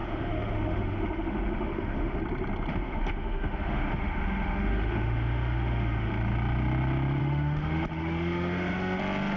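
Motorcycle engine heard from the handlebars with wind rushing over the microphone; over the second half the engine note rises steadily as the bike accelerates out of a turn.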